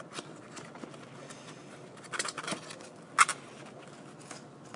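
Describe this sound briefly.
Cardboard box being opened by gloved hands: scattered scrapes and taps of the flaps.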